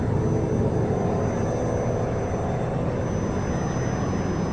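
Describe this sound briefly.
A steady, even droning rumble that does not change.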